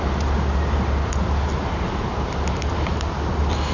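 A steady low rumble, with a few faint, sharp little clicks scattered through it as a red squirrel picks in-shell pine nuts from an open palm.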